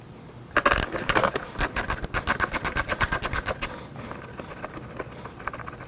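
Socket ratchet clicking in quick, regular strokes, about six clicks a second, as a 10 mm bolt is backed out. The clicking stops about three and a half seconds in, and fainter ticking follows.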